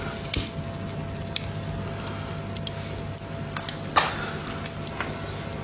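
Snowball held over glowing charcoal embers: scattered sharp crackles and pops, the loudest about three and a half seconds in, over a steady low hum.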